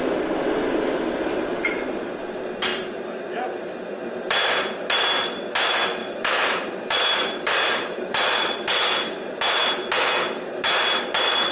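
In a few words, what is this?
sledgehammer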